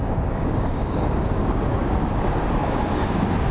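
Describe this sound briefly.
Wind rushing over the microphone of a camera held out on a pole during a tandem paraglider flight: a loud, steady buffeting noise that eases a little at times.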